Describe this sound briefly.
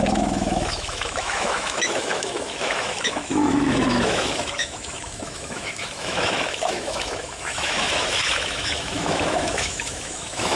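African elephants drinking and wading at a waterhole: water sloshing and splashing, with scattered small splashes and clicks and a couple of short low swells.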